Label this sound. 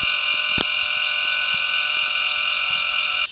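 linear actuator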